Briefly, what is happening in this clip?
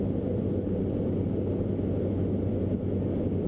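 Steady cockpit drone of a Beechcraft 1900D in cruise flight, heard inside the cockpit: the two Pratt & Whitney PT6A-67D turboprops and their propellers give a dense steady roar with a constant low hum underneath.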